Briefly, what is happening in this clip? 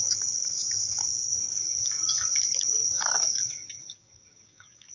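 Night insects trilling steadily in a high, unbroken chorus, with scattered small clicks of a cat crunching dry kibble.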